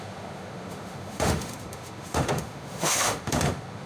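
An automotive A/C compressor being handled and set down on a workbench: four sharp metal knocks and clunks about half a second to a second apart, the third drawn out like a short scrape.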